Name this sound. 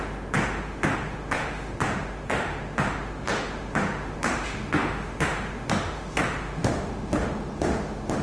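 footsteps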